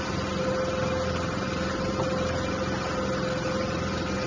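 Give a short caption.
A boat's outboard motor idling steadily, with an occasional faint knock.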